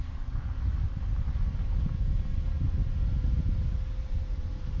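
Wind buffeting the microphone in a loud, uneven low rumble, with a faint steady hum from the Yuneec Mantis Q quadcopter's propellers as it hovers and follows.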